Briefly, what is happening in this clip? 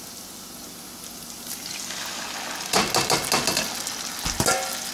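Chopped onions sizzling in butter in a frying pan.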